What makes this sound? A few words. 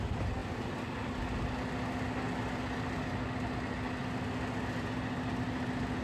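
truck engine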